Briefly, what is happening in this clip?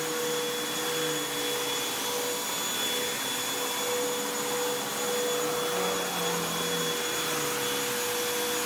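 Upright vacuum cleaner running on carpet as it is pushed back and forth: a steady motor whine over a rushing of air, with a lower hum that rises and falls with the strokes.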